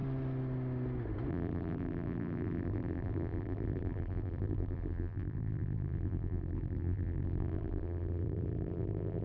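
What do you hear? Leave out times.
Suzuki GSX-R 600's inline-four engine heard from the rider's seat.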